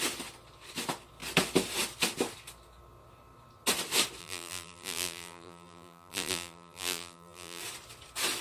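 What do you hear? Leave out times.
A house cat playing: its paws scrabbling and rustling things in short irregular bursts, including rummaging in a plastic bag.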